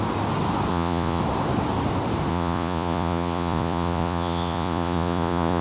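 Steady outdoor rural ambience: an even rushing background noise, with a few faint, short high chirps from birds about two seconds in and again near the end.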